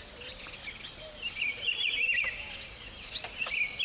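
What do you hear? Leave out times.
Steady, high-pitched insect drone, like cicadas or crickets.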